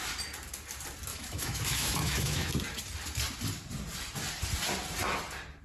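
Wire fox terriers romping on a hard floor: claws clicking and scrabbling, with scuffles and thumps that are loudest about halfway through. The sound cuts off abruptly near the end.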